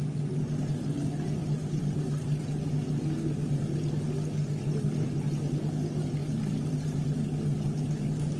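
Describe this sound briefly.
A steady low hum with a rushing noise, unbroken and even in level.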